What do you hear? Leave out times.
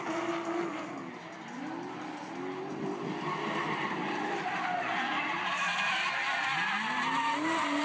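Two drift cars, a Nissan Skyline and a Nissan Silvia, in a tandem drift: their engines rev up and drop again over and over while the tyres screech.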